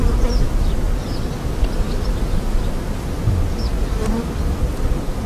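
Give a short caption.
Honeybees buzzing over an open hive.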